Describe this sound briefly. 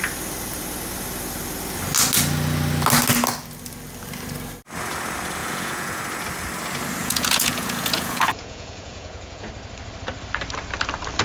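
A car tyre rolls slowly over objects and crushes them in several short takes. Hollow plastic toy balls crack, plastic bottles of coloured liquid burst, and a wrapped packet crunches flat, over the car's engine running. Sharp cracks and dense crunching come in clusters.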